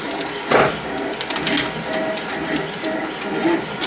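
A sheet of backing is peeled and smoothed down by hand: one sharp knock about half a second in, then light crinkling and rubbing. Underneath runs a 3D printer's stepper motors, chirping and whirring in short repeating tones with a rising glide near the end.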